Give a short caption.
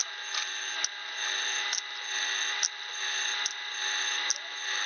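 Lyman case prep center's motor running, its chamfer tool cutting the crimp out of the primer pocket of a Lake City 5.56 military brass case held down on it.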